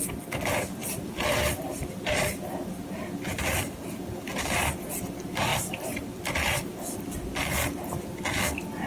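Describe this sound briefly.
Stainless-steel pineapple corer being twisted down through a whole pineapple.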